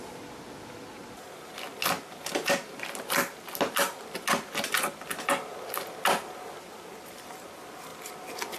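Clear glitter slime packed with tiny seashells being poked and squeezed by fingers, trapped air popping out in about a dozen sharp, irregular pops. They start about one and a half seconds in and stop a few seconds later.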